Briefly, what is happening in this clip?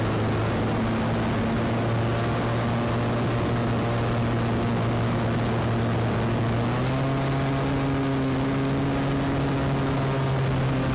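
Extra 300 aerobatic plane's six-cylinder Lycoming engine and propeller during aerobatics, heard on board over wind noise.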